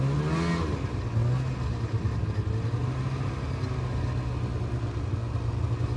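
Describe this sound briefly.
Snowmobile engine running at a steady pitch and revved up and back down many times, in quick blips.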